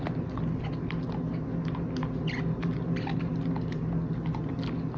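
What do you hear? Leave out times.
Shepherd-mix dog gnawing on a hard long-lasting chew treat, her teeth making many small, irregular crunches and clicks.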